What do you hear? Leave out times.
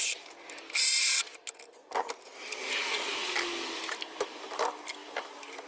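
Ratchet wrench working on the ignition coils' hold-down bolts on top of a Ford 6.2 V8: four short rasping bursts of ratcheting.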